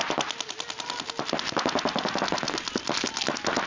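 Paintball markers firing rapid strings of shots, about a dozen a second, without a break.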